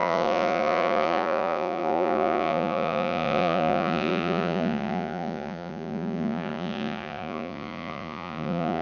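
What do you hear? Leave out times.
Drift cars running at high revs while sliding, the engine pitch rising and falling with the throttle over a steady screech of spinning tyres.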